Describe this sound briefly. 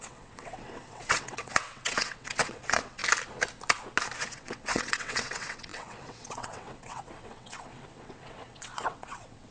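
A person biting and chewing powdery ice close to a lapel microphone, crunching.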